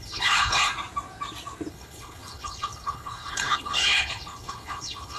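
Chickens clucking faintly in two short bouts, one about half a second in and another around three and a half seconds in, with a faint steady high tone between them.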